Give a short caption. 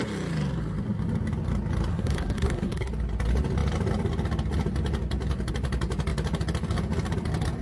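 Street drag cars idling with a lumpy, choppy idle and short revs at the starting line.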